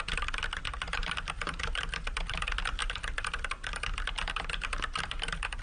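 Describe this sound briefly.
Steady typing on an Archon AK87 hot-swap mechanical keyboard fitted with filmed, unlubed Everglide Red 67g linear switches and white PBT keycaps: a dense, continuous run of keystroke clacks.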